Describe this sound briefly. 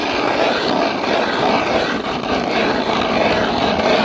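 Ice auger boring into lake ice.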